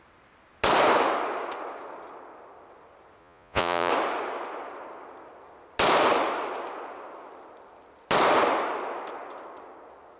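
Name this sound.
pistol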